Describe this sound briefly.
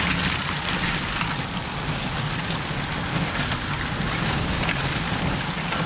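A bunch of racing bicycles clattering over cobblestones.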